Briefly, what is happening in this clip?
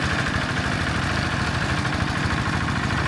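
Yanmar diesel engine of a Quick G1000 two-wheel hand tractor running steadily as the tractor works through a flooded rice paddy.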